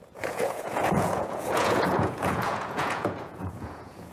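A kayak sail rig being raised: the sail cloth rustles and the rig rattles, with a sharp knock about a second in and another near three seconds in.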